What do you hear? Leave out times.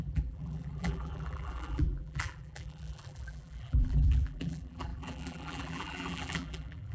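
Hand scrapers scraping and peeling paint and tape off painted surfaces.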